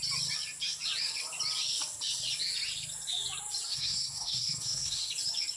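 Swiftlet twittering at a swiftlet house that plays recorded lure calls to draw the birds: many quick, high chirps overlapping without a break.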